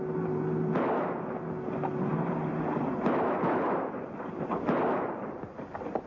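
A Jeep's engine backfiring with repeated loud bangs, tailing off into smaller pops near the end: the engine is misfiring.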